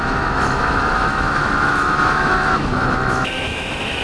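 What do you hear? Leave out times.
Motorcycle engine pulling steadily in gear through traffic.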